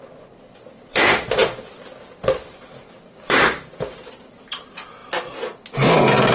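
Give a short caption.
Red latex balloons bursting one after another as they are poked with a BBQ skewer.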